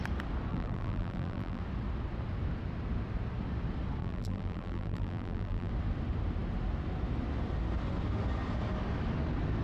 [IIIV+tdr] - Vukov spomenik, plato
Serbia, 29 October 2011, 17:31